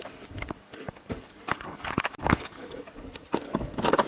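Scattered light metallic clicks and taps of a small socket wrench on extension being fitted to and worked on the small bolts of a plastic timing-belt cover.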